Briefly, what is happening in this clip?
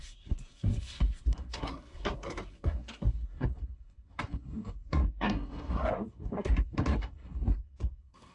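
Hands-on repair work.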